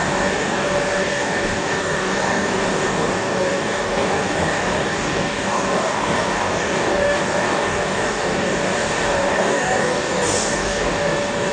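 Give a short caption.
Southern Class 377 Electrostar electric train pulling away, mixed with the steady electrical hum and whine of trains standing in the station.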